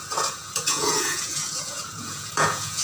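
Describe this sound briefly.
Metal ladle stirring and scraping chicken karahi in a metal karahi while the tomato masala fries down (bhuna) over a gas flame, with a faint sizzle underneath.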